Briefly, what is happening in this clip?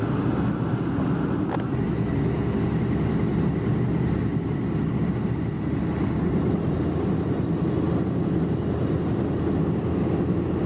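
Steady engine and tyre noise of a car cruising on a highway, heard from inside the cabin.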